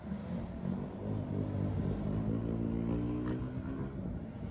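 A road vehicle's engine accelerating past, its note swelling to its loudest about halfway through and fading near the end.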